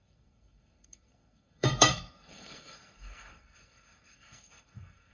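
A sudden brief clatter about one and a half seconds in, then soft crinkling and rustling of a plastic film sheet being smoothed and lifted by hand, with a few small knocks.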